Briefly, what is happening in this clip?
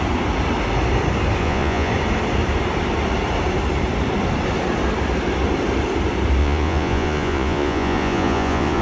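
Freight train wagons carrying containers and tank containers rolling past close by, with a steady rumble of wheels on the rails.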